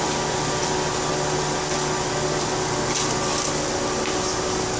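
Steady mechanical hum in the room, with a few brief crinkles a little after three seconds in and once more near four seconds as a foil-backed sheet of shredded plastic flakes is tipped over a tank of water.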